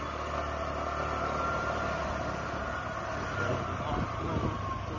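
Motorcycle engine running with road and wind noise, heard from on the moving bike; a few low thumps about four seconds in.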